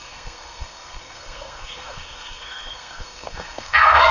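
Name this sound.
turkey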